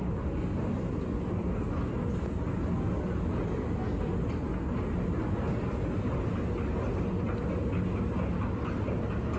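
Loud, steady rumbling din of a subway station, a train running, heard while riding an escalator.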